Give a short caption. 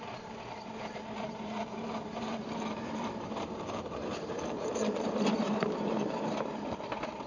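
Battery-electric garden railway locomotive running on its track while pushing a snow plough through snow: a steady electric motor hum with wheel-on-rail noise.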